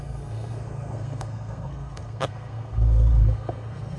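Boat engine idling with a steady low hum, while a few light clicks sound. A louder low rumble comes about three seconds in and lasts about half a second.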